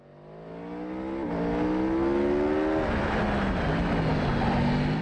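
A racing engine accelerating hard through the gears: it fades in, its pitch climbs, drops at an upshift about one and a half seconds in and again about three seconds in, then runs on rougher before cutting off abruptly near the end.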